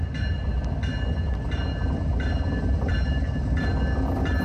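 A pair of Norfolk Southern diesel locomotives rumbling as they pass, with a bell ringing steadily, about one and a half strikes a second.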